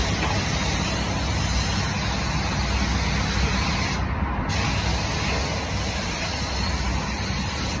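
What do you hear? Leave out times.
Gravity-feed paint spray gun hissing steadily as compressed air atomises paint, over the low rumble of a paint booth's ventilation fans.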